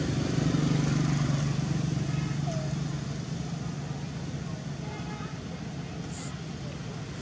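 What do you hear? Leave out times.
Outdoor background of a steady engine rumble, as of passing motor traffic, swelling and fading several times, with indistinct voices mixed in.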